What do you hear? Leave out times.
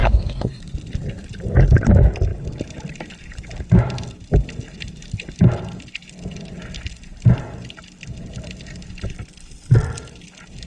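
Water heard through a submerged camera.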